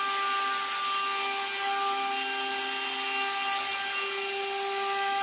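A 1325 large-format laser marking machine running as it engraves a pattern: a steady whine of several held tones over an even hiss, with small swells in level as the head works.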